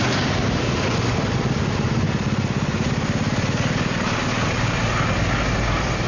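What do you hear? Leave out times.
Heavy diesel trucks and other traffic passing on a road: a steady engine drone with tyre and road noise.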